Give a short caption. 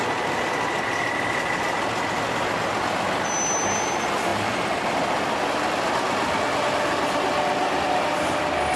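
Tatra 815 8x8 truck's diesel engine running steadily at low speed as the truck crawls over the crest of a steep dirt bank.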